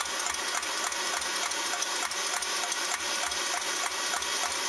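Brass paraffin pressure stove being pumped up by hand: a quick run of rhythmic clicks from the pump, about three or four a second, that stops near the end, over the steady roar of the lit roarer burner as the pressure builds.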